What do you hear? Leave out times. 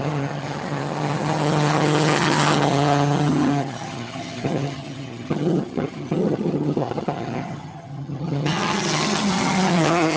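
Rally cars at full attack on a wet tarmac stage, passing one after another. The engines rev hard through the gears, with strings of sharp pops as the throttle comes off and on, and spray hisses off the tyres.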